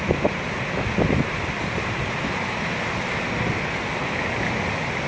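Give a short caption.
Strong wind buffeting the microphone over the steady rush of breaking surf.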